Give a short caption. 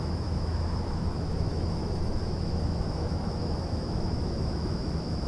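Steady outdoor noise on open water, mostly wind on the microphone, with a constant thin high-pitched tone above it.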